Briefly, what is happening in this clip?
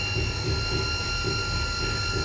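Crossflow membrane filtration unit's electric pump running with a steady hum and whine.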